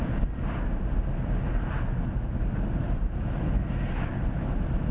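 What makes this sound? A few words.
car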